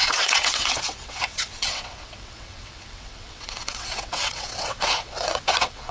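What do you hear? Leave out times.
Hand scissors snipping through cardstock and paper, a string of irregular cuts with paper rustling between them.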